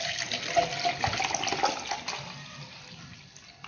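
Water poured from a plastic bottle into a plastic measuring beaker, splashing into it with a gurgle from the bottle neck. The pour fades after about two and a half seconds.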